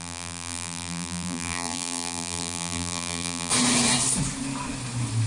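Kitchen tap running for about two and a half seconds, starting about one and a half seconds in and then shut off.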